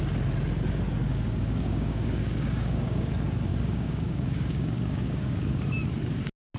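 Steady low rumbling background noise that drops out to silence for a moment about six seconds in.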